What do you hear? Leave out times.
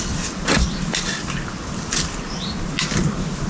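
A garden spade being handled and driven into soil to dig up potatoes: a few short, sharp knocks and scrapes spaced irregularly.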